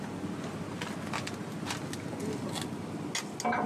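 A vehicle engine running steadily, with several sharp knocks and clanks of scrap metal spread through it, the loudest just before the end.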